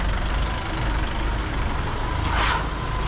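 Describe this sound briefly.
Safari jeep's engine running steadily.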